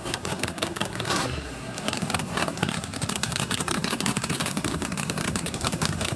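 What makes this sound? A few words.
truck engine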